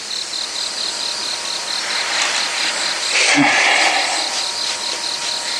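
Crickets chirping in a steady, pulsing trill. About three seconds in, a person gives one short, breathy exhale.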